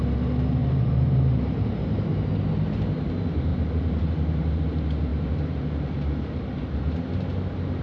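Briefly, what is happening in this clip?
Interior of a Volvo B7RLE city bus on the move: the rear-mounted six-cylinder diesel and drivetrain run steadily, the engine note shifting up and down several times as the bus drives.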